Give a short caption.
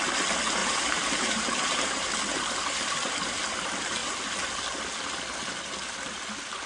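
Water from a stone artesian fountain pouring over a ledge and splashing onto rocks.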